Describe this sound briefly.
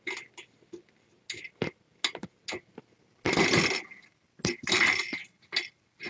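Irregular taps, clicks and rustles close to the microphone.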